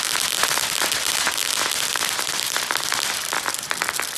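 Ground firework crackling: a fast, dense run of small sharp pops that thins out to a few scattered pops near the end.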